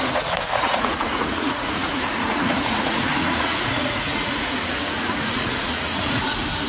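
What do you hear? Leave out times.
Steady rumble of vehicles passing on a city street.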